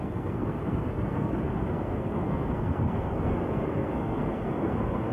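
Honda Forza 300 scooter cruising at road speed: a steady rush of wind and riding noise over the rider's camera microphone, with no distinct engine pitch standing out.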